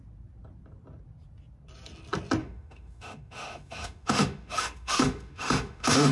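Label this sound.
knocking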